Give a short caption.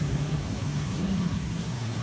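Steady low rumble of a moving amusement-ride vehicle, swelling and easing a few times, with indistinct voices mixed in.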